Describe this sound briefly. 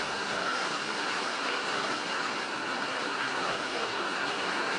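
Heavy rain falling steadily, heard from inside a wooden goat house: a dense, even hiss with no letup.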